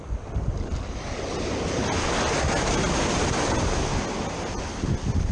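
Ocean surf: a wave breaks and washes up around the feet, its rush swelling to a peak about halfway through and then fading, with wind buffeting the microphone.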